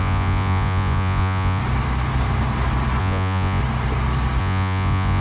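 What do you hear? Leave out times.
Insects trilling steadily outdoors, a continuous high-pitched pulsing buzz, over a faint low hum.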